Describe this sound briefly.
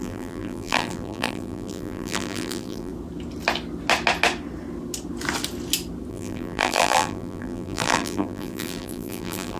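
Metal tongs clicking and scraping against a plastic container and bowl as salad is served, in irregular short strokes.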